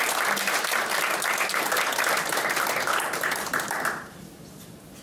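Audience applauding, many hands clapping, dying away about four seconds in.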